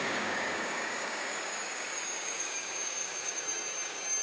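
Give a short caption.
Homemade turbojet built on an HX80 turbocharger and fitted with an afterburner, running with a steady high-pitched turbine whine over a loud exhaust rush.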